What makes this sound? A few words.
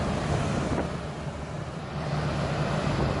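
tractor engine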